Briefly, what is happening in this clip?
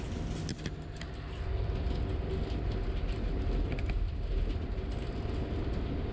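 Amtrak passenger train rolling at speed, heard from inside the passenger car.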